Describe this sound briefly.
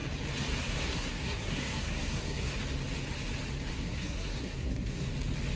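Heavy rain on a car's windshield and roof, heard from inside the moving car, over a steady low hum of the engine and tyres on a wet road.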